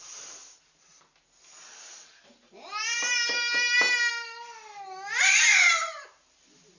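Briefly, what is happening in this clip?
Long-haired ginger cat yowling.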